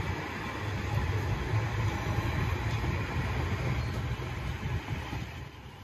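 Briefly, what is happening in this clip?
South Western Railway Class 444 Desiro electric multiple unit pulling away and gathering speed.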